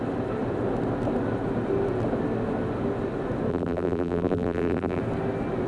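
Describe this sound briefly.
Steady engine and tyre-and-road noise heard inside a car's cabin at freeway speed.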